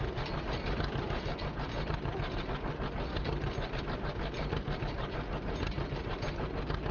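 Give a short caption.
Two-cylinder engine of a 1943 John Deere B tractor running steadily, with a rapid, even beat of exhaust pulses.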